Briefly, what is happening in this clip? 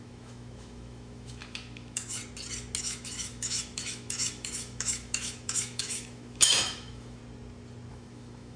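A metal tool worked against the skin of a mule deer cape.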